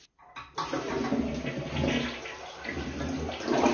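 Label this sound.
toilet flush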